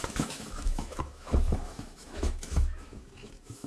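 Sealed cardboard hobby boxes being handled and set down, with light rustling and scraping and a few soft thumps.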